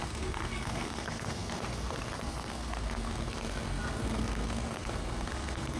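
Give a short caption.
Rain falling steadily, many separate drop hits over a continuous hiss, with a low rumble underneath.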